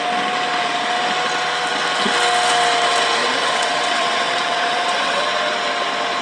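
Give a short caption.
Caterpillar compact track loader's diesel engine running steadily while it grades gravel.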